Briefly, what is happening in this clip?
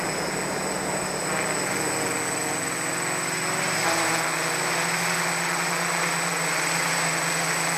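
Quadcopter's four SunnySky 980KV brushless motors spinning 10x4.5 propellers, heard from the onboard camera as a steady drone in flight. Its pitch shifts slightly now and then as the motors adjust, with a thin high whine above it.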